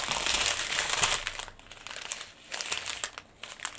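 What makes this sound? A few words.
plastic bags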